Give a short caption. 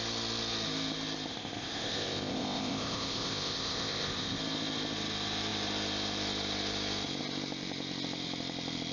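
Yamaha YZ450F's single-cylinder four-stroke engine under way at speed.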